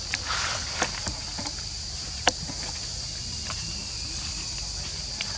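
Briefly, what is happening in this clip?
A few crackles and rustles of dry leaves under a young monkey's feet, one sharp crackle the loudest, over a steady high-pitched insect drone.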